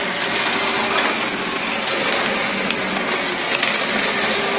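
An electric hand mixer running in a bowl together with a hand-cranked mill grinding grains: a steady whirring, grinding noise with small scattered ticks.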